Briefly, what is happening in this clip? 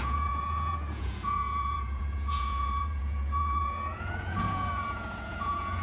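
Freightliner M2 garbage truck with an Amrep automated side-loader body manoeuvring, its natural-gas engine running with a high whine that rises and falls as it turns.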